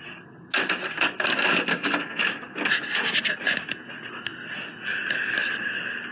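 Handling noise: a dense run of scratching, rubbing and clicking for about three seconds, then a fainter steady high tone with light rubbing.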